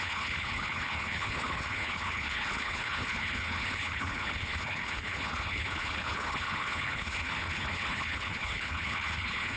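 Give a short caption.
Freefall airflow rushing over a helmet camera's microphone: loud, steady wind noise with no break.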